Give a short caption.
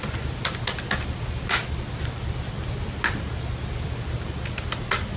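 Typing on a 2014 MacBook Pro Retina's keyboard: faint, irregular key clicks in short runs.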